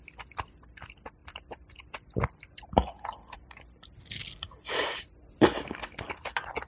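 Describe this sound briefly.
A person chewing napa cabbage kimchi and chicken porridge with crispy rice crust on a clip-on microphone: many quick wet crunches and mouth clicks.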